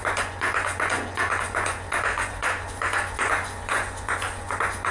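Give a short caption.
Asalato (kashaka) shaker balls swung on their cord and clacked together, giving a fast, steady run of sharp clicks in an even rhythm.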